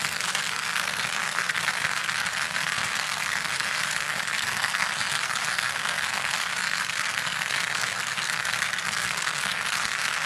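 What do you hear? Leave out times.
A row of ground-level fireworks fountains burning together, throwing crackling stars: a dense, unbroken crackle that stays steady and loud.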